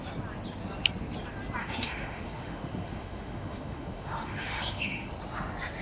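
Outdoor garden ambience: a steady low background noise with a few short, high bird chirps scattered through it.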